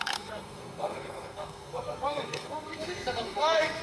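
Men's voices calling out across the pitch, fainter at first and louder near the end. There is a brief burst of sharp clicks right at the start.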